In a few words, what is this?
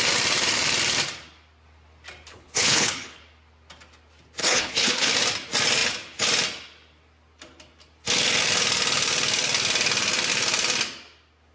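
impact wrench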